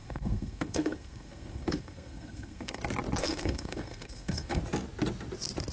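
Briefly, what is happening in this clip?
Irregular small clicks and taps of hard plastic trim and switch parts being handled at a car's centre console.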